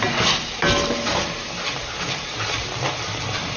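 Ground Italian sausage and bacon sizzling as they brown in an enamelled Dutch oven, stirred and scraped with a wooden spoon. A sharp knock with a short ring comes about half a second in.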